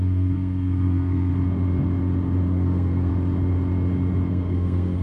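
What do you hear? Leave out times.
Dinghy outboard motor running steadily at cruising speed.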